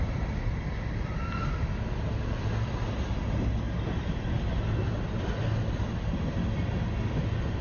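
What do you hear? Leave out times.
Covered hopper cars of a freight train rolling past close by: a loud, steady rumble of steel wheels on rail.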